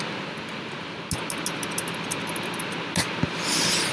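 Computer keyboard keys clicking as code is typed and deleted: a quick run of light key clicks about a second in, then one sharper, louder click past the three-second mark, with a soft hiss near the end.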